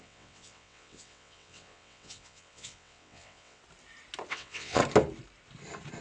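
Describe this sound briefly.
A mucking-out shovel scraping and knocking on a concrete yard in several short bouts.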